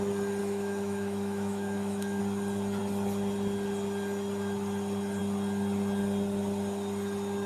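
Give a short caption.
Steady electrical hum, unchanging throughout.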